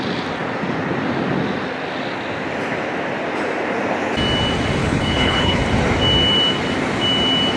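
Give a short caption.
Construction machinery running at a building site.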